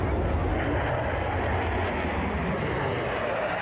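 Steady loud jet roar from a Boeing F/A-18 Super Hornet's twin General Electric F414 turbofan engines as the jet flies low overhead.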